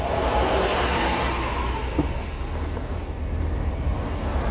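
Road and engine noise heard from inside a moving car, a steady low rumble, with a city bus passing close alongside; the noise swells about a second in as the bus goes by.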